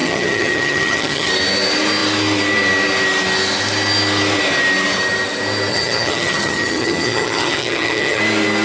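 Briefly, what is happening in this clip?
Oreck XL upright vacuum cleaner running steadily as it is pushed back and forth over carpet, a constant high motor whine over a low hum, swelling slightly with each stroke.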